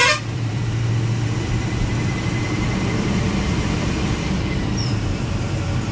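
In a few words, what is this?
bus horn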